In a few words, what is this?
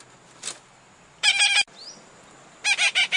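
animal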